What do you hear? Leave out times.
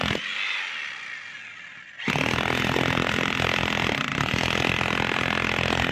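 A 900-watt corded electric demolition hammer driving a pointed chisel bit into a concrete slab to break a hole.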